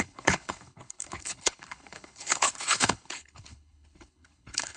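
Hot Wheels blister card being torn open: the cardboard backing ripping and the plastic blister crinkling in several crackling bursts. The loudest bursts come about half a second in and around three seconds in, with one more short rip near the end.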